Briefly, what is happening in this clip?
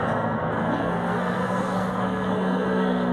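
Street traffic at an intersection.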